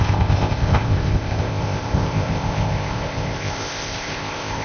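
A 1973 BMW 2002tii's 2.0-litre four-cylinder engine idling steadily, running again for the first time after sitting 13 years.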